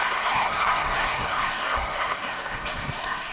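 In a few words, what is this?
crowd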